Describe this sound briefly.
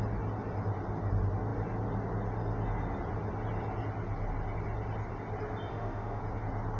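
IFS Cloud Cable Car gondola travelling along its cable: a steady low rumble and hum.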